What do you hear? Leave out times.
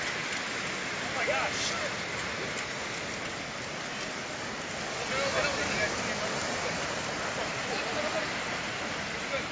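Lake Superior waves breaking and washing up the shallows of a sandy beach, a steady rush of surf and sloshing water around people wading with a seine net.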